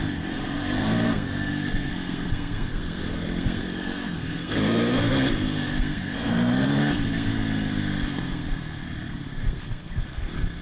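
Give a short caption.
Honda CRF250X dirt bike's four-stroke single-cylinder engine revving hard in several bursts.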